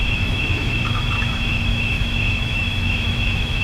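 Crickets chirping in a steady, continuous high trill, with a faint low hum underneath.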